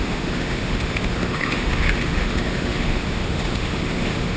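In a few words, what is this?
kayak paddle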